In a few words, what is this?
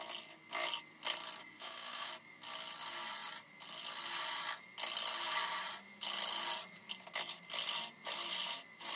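wood lathe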